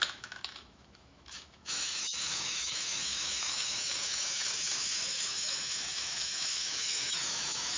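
Aerosol can of spray-on impact (contact) adhesive hissing steadily as it is sprayed over the bar and foam strip, starting about one and a half seconds in.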